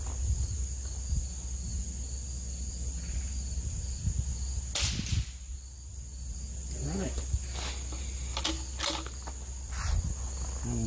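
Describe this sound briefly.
Vudoo V22 .22LR bolt-action rifle with a Liberty Renegade suppressor, fired and worked between shots.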